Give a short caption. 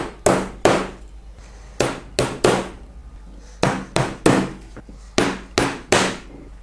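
Hammer tapping small nails through a plastic runner into a wooden beehive super wall.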